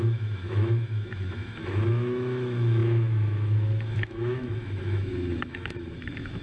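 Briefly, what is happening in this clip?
Suzuki Samurai rally car's engine heard from inside the cabin.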